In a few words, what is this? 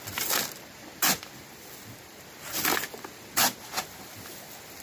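scraping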